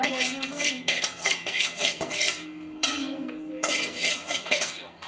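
Metal cooking utensils and pots clinking and scraping against each other in a quick, irregular run of clatters, as when food is handled and stirred in a pan.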